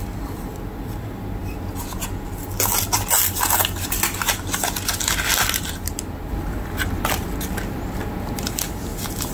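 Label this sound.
plastic bag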